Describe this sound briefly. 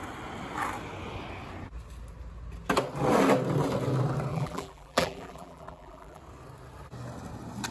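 Skateboard wheels rolling over asphalt and concrete, broken several times by sharp clacks of the board popping and landing.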